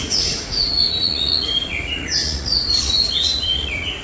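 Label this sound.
bird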